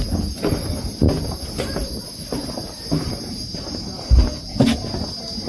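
Night rainforest insect chorus, a steady high-pitched drone, with footsteps walking on a wooden boardwalk at an even pace, a few of them louder thumps.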